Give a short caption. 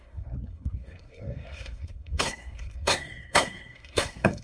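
Revolver shots at steel targets, each crack followed at once by the ring of a struck steel plate.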